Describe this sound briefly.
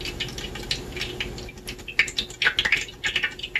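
Funnel cake batter deep-frying in hot oil in a lidded electric skillet.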